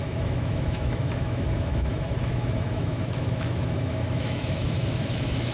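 Steady low hum of room background, with a few faint clicks and taps of trading cards being handled and shuffled on a playmat.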